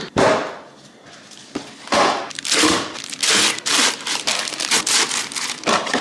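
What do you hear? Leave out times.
Boil-in-bag rice packets shaken out of a cardboard box into a clear plastic food storage container: plastic bags crinkling, rice rustling inside them, and taps and thunks against the box and container.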